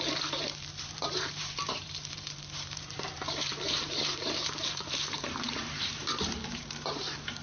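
Eggs sizzling in hot oil in a stainless steel wok while a spatula stirs and breaks them up into scrambled egg. Short scattered clicks of the spatula against the wok sound over a steady frying hiss.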